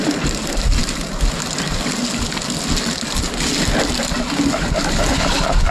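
Dry gorse and dead bracken rustling and crackling as a mountain biker pushes the bike through the overgrown path, growing louder as the rider comes closer.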